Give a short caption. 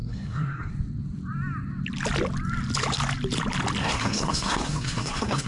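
A series of short rising-and-falling calls.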